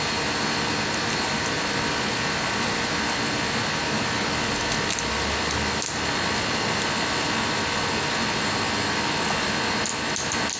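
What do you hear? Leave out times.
Fox squirrel gnawing a walnut shell: a few sharp clicks.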